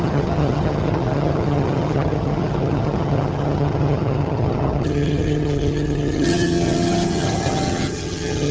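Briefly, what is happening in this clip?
V8 cars racing side by side at full throttle at highway speed, with heavy wind rush over the engine sound. After a cut, an engine pulls hard from about 60 mph: its revs climb steadily and drop sharply at each of three upshifts.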